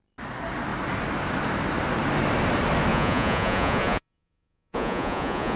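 Steady road traffic noise from buses and cars running past. It cuts out completely at the very start and again for about half a second around four seconds in.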